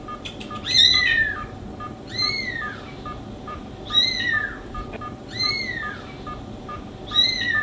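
High meow-like animal calls, each rising then falling, repeat about every one and a half seconds over a patient monitor's short steady beeps, about two a second, keeping time with the heartbeat.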